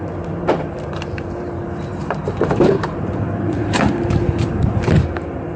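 Car door being unlatched and swung open: a few clicks and clunks, the loudest about four and a half seconds in, over a steady low hum.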